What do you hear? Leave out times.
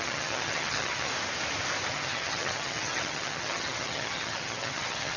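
Steady, even hiss of background noise, with no distinct knocks or scrapes standing out.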